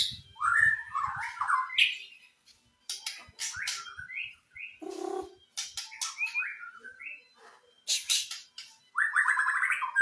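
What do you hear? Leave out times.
White-rumped shama (murai batu) singing vigorously: a varied run of loud whistled notes, quick slurred phrases and fast rattling trills, delivered in bursts with short pauses between them.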